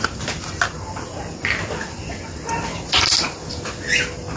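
Hands handling paper craft pieces and string on a tabletop: scattered small clicks and soft rustles, with one louder, short rustle a little over two and a half seconds in.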